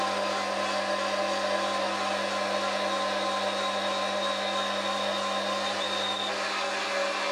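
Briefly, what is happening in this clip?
Foreman TB1835 mini lathe running steadily under a light finishing cut along the bar. It makes a steady hum with several steady tones.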